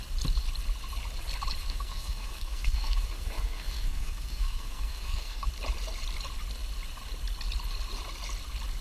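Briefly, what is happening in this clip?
Kayak paddle strokes in the water, with water trickling and dripping off the blade in scattered small splashes, over a low steady rumble on the small camera's microphone.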